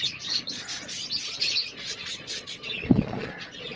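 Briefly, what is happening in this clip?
Many budgerigars chirping and chattering in a steady, overlapping stream, with wing flutters here and there.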